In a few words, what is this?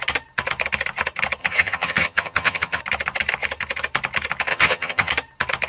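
keyboard typing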